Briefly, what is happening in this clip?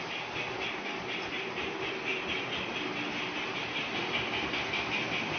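O-scale electric model train running on its track: a steady whir with fast, even clicking, swelling louder a few times as the train passes close.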